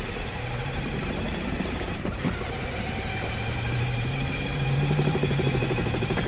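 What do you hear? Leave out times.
Electric motor and gearbox of a D-Max Sport 4x4 battery-powered ride-on toy car humming as it drives.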